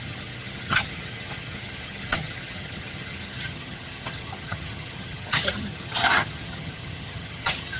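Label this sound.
knocks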